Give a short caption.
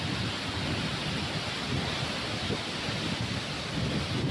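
Floodwater pouring through a dam's open spillway gates: a loud, steady rush of water with a constant deep rumble.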